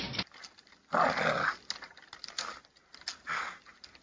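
A dog giving short, rough barks or huffs, the loudest about a second in and two weaker ones later, with faint clicks between.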